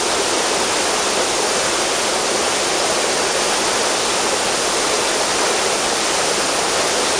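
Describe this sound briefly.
Waterfall of two thin streams falling down a basalt cliff into a plunge pool: a steady, even rush of falling and splashing water, with little deep rumble.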